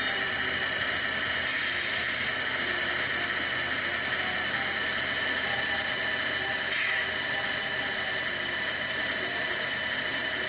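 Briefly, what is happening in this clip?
Steady high electric whine from a Tamiya radio-controlled model dump truck as its dump bed tips up, with a few brief changes in the sound along the way.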